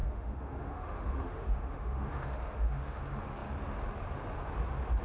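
Grasstrack motorcycle engines running over a heavy, uneven low rumble.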